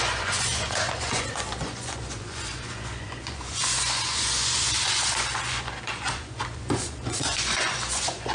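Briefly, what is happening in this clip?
Plastic inner sleeve and paper insert of a vinyl record being handled and slid, with soft rustling in two stretches and scattered sharp clicks and taps.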